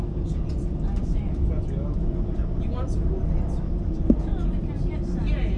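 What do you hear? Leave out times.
Steady low rumble of a high-speed train in motion, heard from inside the carriage.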